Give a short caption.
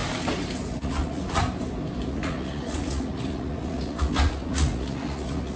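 A kitchen knife cutting through a whole pineapple on a granite countertop: scattered knocks and crunches as the blade works through the tough rind and the fruit bumps the counter, over a faint steady low hum.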